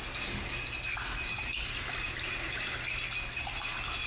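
A spoon stirring a thin, watery alcohol hand-sanitizer mixture in a glass Pyrex measuring cup: faint liquid swishing with a few light clicks of the spoon against the glass.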